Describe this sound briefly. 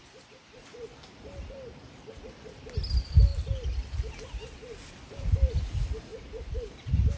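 A bird calling over and over in short, low, arched notes, often in quick runs of two or three.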